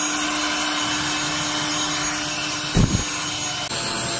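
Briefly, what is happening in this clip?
CNC router with a HOG roughing bit cutting 3/4-inch MDF full depth in one pass at 325 inches per minute. A steady whine runs over a rush of cutting noise.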